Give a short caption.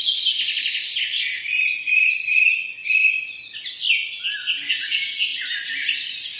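Many songbirds singing and chirping at once in a dense morning chorus of overlapping quick, high chirps and trills.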